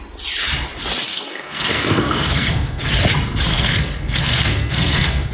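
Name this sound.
servo motor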